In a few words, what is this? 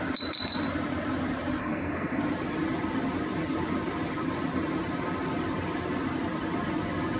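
glass dropper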